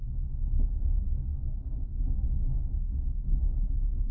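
Steady low rumble of a moving passenger train, heard from inside the carriage as it rolls out of the station.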